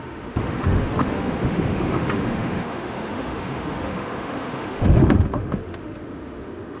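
A kayak towed by a wading angler through shallow riffle water: the river rushing and splashing around the hull and legs, with a few sharp ticks and a short, heavy scrape or bump a little past four and a half seconds in as the kayak reaches the rocks.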